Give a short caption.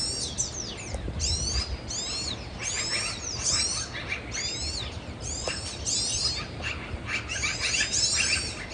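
Small songbirds chirping.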